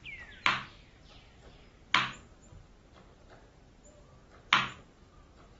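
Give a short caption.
Knife slicing a banana on a wooden cutting board.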